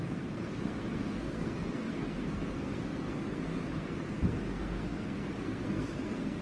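Steady, even hiss of room tone with no voices, broken by a single soft thump about halfway through.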